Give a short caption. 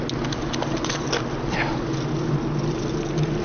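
A hooked smallmouth bass splashing at the surface beside the rocks as it is reeled in: a few scattered light splashes and clicks over a faint steady low hum.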